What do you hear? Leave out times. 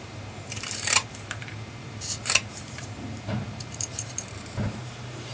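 Scissors cutting out a traced earring template from thin paper.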